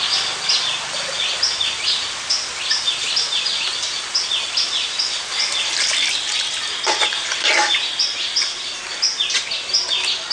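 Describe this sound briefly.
Fish curry sizzling in a metal karahi.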